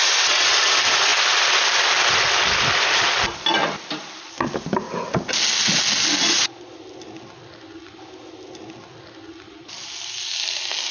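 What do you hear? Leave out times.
Hot cast iron pans of baked mantı sizzling loudly in three separate stretches that start and stop abruptly.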